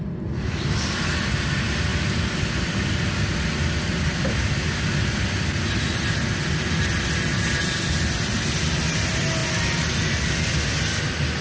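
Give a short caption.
TIG welding arc hissing steadily as the rods of a grill grate are welded to its frame.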